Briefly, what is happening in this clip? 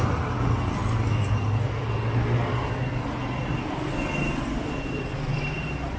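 City street traffic: engines of passing cars and heavier vehicles running, a steady low hum under road noise.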